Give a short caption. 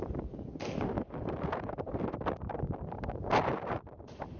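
Honour guards' boots striking a stone floor as they march, heavy sharp steps with a long echo in a domed hall.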